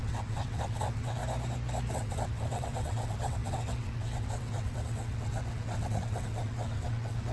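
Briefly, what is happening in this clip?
Wooden graphite pencil sketching on notebook paper.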